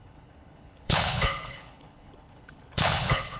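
Two single rifle shots about two seconds apart, each a sharp, loud report with a decaying ring. Between them come high metallic pings of spent brass casings landing.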